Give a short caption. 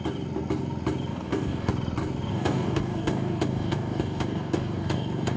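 Motorcycle engine idling.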